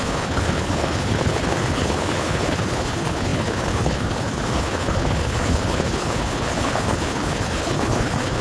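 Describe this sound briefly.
Falling water pattering steadily, like rain on a surface, without a break.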